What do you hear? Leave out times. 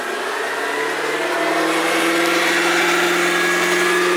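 MerCruiser 350 Mag MPI V8 inboard running in forward gear at idle, with the boat on its trailer, turning the Bravo One outdrive.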